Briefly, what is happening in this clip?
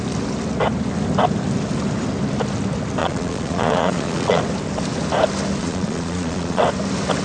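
Low, steady hum of the Legend-class Coast Guard cutter Waesche's machinery as it passes, over wind and water noise.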